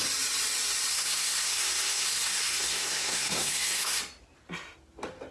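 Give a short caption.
A steady sizzling hiss like food frying, made as part of pretend cooking at a toy kitchen.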